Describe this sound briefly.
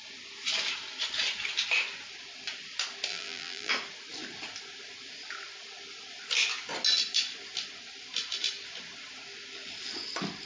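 Stainless steel dog bowl clinking and scraping against its steel dish on a stone floor while the food in it is handled and mixed by hand. The sharp clinks come in short clusters.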